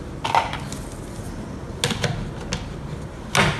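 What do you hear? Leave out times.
Eggs being taken from a plastic carton and set one by one into the plastic racks of a two-tier electric egg boiler, with the plastic trays clacking into place: irregular sharp clicks and knocks.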